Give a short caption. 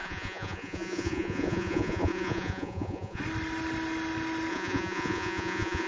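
Small electric motors and gearboxes of a Huina 1593 remote-control excavator whining as it works the bucket and swings its upper body round.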